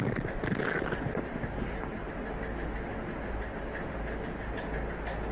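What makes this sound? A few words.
computer mouse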